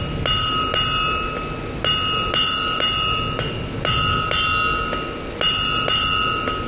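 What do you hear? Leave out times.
Hand hammer striking a hot mild steel bar on an anvil, drawing a square point.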